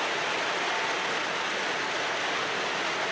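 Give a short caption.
Large arena crowd applauding steadily: a dense, even wash of clapping with a few faint shouts in it.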